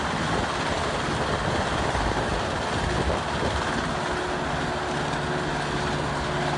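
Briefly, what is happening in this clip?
Truck-mounted, crane-fed wood chipper running steadily under a loud engine drone.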